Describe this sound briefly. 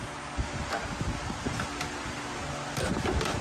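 Scattered light clicks and knocks.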